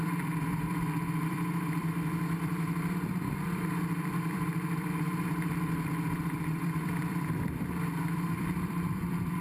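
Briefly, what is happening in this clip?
Gaui 500X quadcopter's electric motors and propellers whirring steadily, heard from the camera on its own frame.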